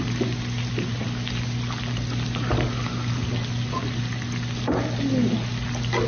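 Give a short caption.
Pork belly and other meat sizzling steadily on a Hamilton Beach electric raclette grill. A constant frying hiss is dotted with small crackles, and a few louder sharp clicks come now and then.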